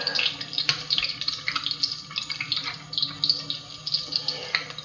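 Hot oil sizzling and crackling steadily around pastry hand pies deep-frying at about 370 °F, with a couple of sharper clicks.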